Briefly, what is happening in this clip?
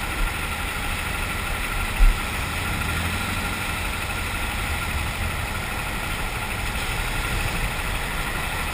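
Motorcycle engine idling under a steady hum of surrounding traffic, with a few brief dull knocks.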